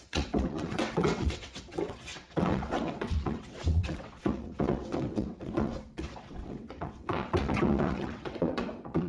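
A small soft brush scrubbing a Bosch dishwasher's plastic filter in a wet sink, with irregular knocks and clatter as the plastic parts are handled.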